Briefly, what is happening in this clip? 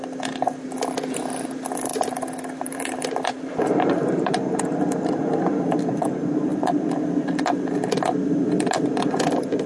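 Hand reassembly of a Milwaukee laser distance meter: scattered light clicks and taps of small plastic parts and a micro screwdriver as a screw is driven and the circuit board is fitted into the plastic case.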